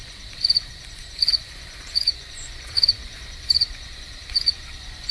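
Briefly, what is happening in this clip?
Evening insect chorus.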